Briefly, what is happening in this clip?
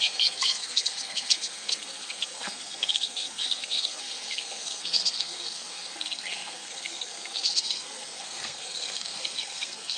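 Outdoor chorus of chirping insects and small birds.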